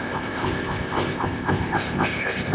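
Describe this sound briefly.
Freight train wagons rolling past close by: wheels rumbling and clacking over the rails, with a steady high wheel squeal.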